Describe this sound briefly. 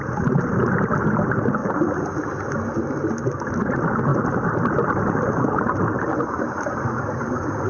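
Underwater rumbling and crackling noise picked up by a camera in its dive housing, muffled and steady, cutting out for an instant at each of several edits.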